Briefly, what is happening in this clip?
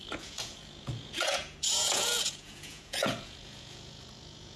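Arduino-driven useless box at work: its toggle switch clicking, a small servo whining as the arm swings out to push the switch back, and the wooden lid clacking open and shut, over and over.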